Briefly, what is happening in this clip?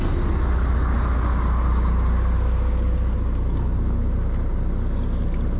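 Fishing boat's engine running with a steady low rumble, heard from on deck.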